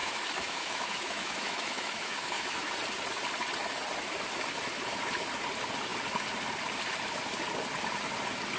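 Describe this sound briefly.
Steady rush of running water.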